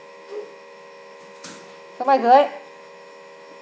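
Steady electrical hum in the recording, with a short spoken phrase about two seconds in.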